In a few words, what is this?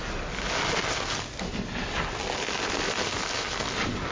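gym chalk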